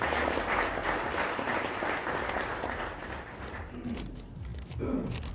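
Applause, a dense patter of clapping hands that starts at once and dies away about three and a half seconds in.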